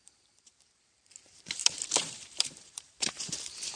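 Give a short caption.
Dry, dead brush and twigs crackling and snapping as they are pushed through, with rustling.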